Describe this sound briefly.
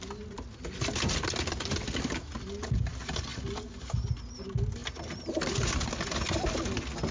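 Tippler pigeons cooing, repeated low rising-and-falling coos throughout, broken by several louder stretches of noise with thumps.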